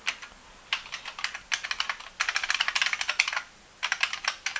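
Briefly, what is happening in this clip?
Typing on a computer keyboard: runs of quick keystroke clicks broken by short pauses.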